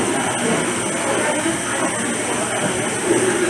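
Steady hiss of air from a tracheostomy breathing line, with faint breathy vocal sounds from a man with a tracheostomy, and a brief click near the end.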